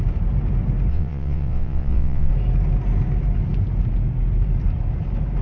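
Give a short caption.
Car driving slowly in town traffic, heard from inside the cabin: a steady low engine and road rumble with a few short clicks.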